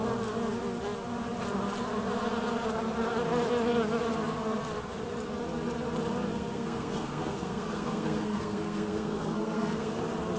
appelboom: bees under a pear tree - KODAMA document
Bees recorded under a pear tree, by Hitoshi Kojo, during the KODAMA residency - September 2009
france, 6 September 2009